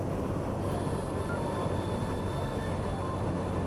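Suzuki GN125H's single-cylinder engine running steadily at cruising speed, under a heavy rush of wind and road noise.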